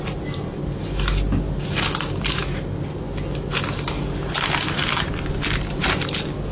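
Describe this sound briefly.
Baking paper lining a tray crinkling in short, scattered rustles and light clicks as cookie dough is placed and pressed onto it.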